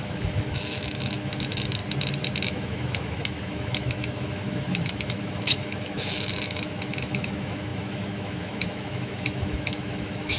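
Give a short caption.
Hand-crafting noise: jute twine rustling and a plastic cup crinkling as they are handled and pressed together, with scattered small clicks and brief rustles.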